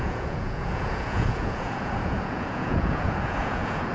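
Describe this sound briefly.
Rough sea surf breaking and washing in over a rocky shore, a steady roar.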